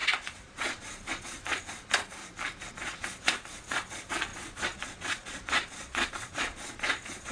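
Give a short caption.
A hand-turned spice mill grinding over a dish of vegetables.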